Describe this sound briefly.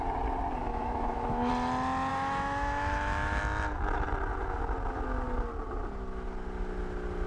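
Porsche 981's flat-six engine heard through a Soul Performance valved exhaust, its pitch rising and falling again and again as the car accelerates and backs off through a run of bends.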